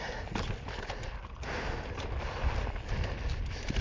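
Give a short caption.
Mountain bike ridden fast down a rough dirt trail, heard from a camera mounted on the bike or rider. A steady low rumble of tyres and wind runs under frequent uneven clatter and knocks from the bike bouncing over roots and rocks.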